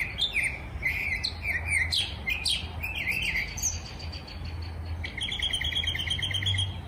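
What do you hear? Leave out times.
Small songbirds singing and calling: runs of quick chirps stepping down in pitch, with short buzzy trills now and then, over a low steady rumble.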